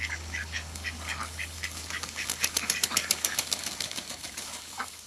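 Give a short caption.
Flock of domestic ducks quacking and chattering while feeding on wet grass.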